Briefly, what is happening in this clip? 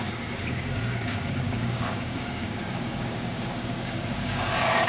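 Off-road pickup truck engine running at low revs.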